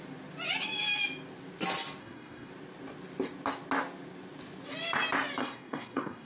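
A cat meows, about a second in and again near five seconds, while a chef's knife chops chilies on a wooden chopping board in quick, sharp knocks.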